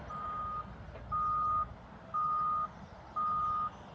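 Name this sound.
backup alarm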